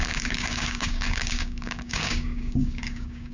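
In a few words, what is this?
foil wrapper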